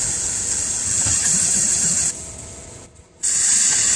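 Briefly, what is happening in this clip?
Steady high hiss of a 50 W fiber laser marking aluminium.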